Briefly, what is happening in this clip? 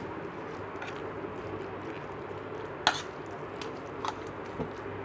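A metal spoon mixing mashed roasted eggplant with chopped onion and green chilli in a plastic bowl.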